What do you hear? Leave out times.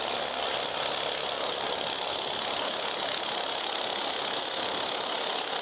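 Steady rush of rotor and turbine noise from a Sécurité Civile EC145 rescue helicopter hovering close overhead.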